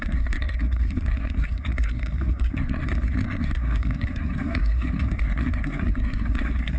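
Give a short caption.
Steady, loud wind rumble on a bike-mounted camera's microphone, mixed with the tyres of a mountain bike rolling over a loose gravel track.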